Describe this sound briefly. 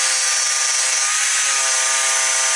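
Corded jigsaw running steadily as it cuts a curve through a pine board.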